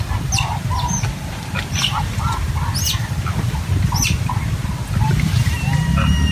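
Birds calling: a string of short sharp chirps and clucking calls, with a longer held call near the end, over a steady low rumble.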